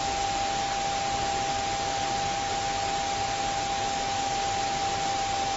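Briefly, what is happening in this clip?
A steady high-pitched tone held on one pitch over a constant hiss.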